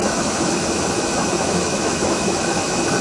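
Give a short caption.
Aquarium pump or filter running: a steady hum of several held tones over an even wash of water noise.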